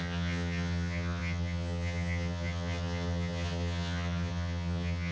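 Ducks quacking in a run of short calls, thinning out after about three seconds, over a steady low rumble.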